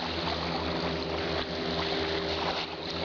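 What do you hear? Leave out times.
A seaplane's engine drones steadily at one pitch after its take-off run, over a rush of wind and water.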